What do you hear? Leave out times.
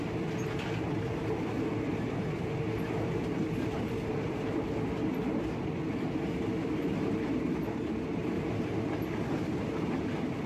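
Train running along the track: a loud, steady rumble of wheels on rails, heard from inside the carriage.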